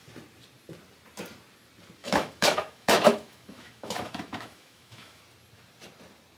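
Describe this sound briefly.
Stones and rubble being picked up and handled on a dirt floor.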